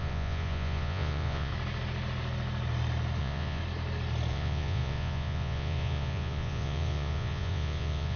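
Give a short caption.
Diesel engine of a John Deere 5050 tractor running steadily under load while it hauls a trolley heavily loaded with soil.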